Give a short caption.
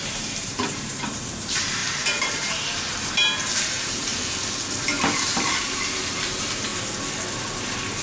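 Slices of chilli-masala-coated seer fish frying in hot coconut oil.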